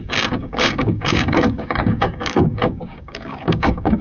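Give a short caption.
Socket ratchet clicking in quick back-and-forth strokes as nuts are tightened onto the canopy's mounting bolts. It starts after a short quiet moment and keeps on in bursts of clicks.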